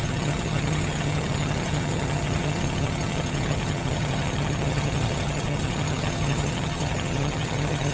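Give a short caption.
An engine idling steadily: a constant low hum with no change in speed.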